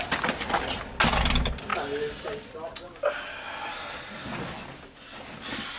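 A voice cuts off at the start, a single sharp bang comes about a second in, and brief wordless vocal sounds follow before the sound fades away.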